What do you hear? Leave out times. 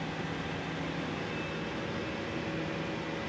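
Haas VM3 CNC vertical machining centre running, with its table traversing along its axes: a steady machine hum with several constant tones.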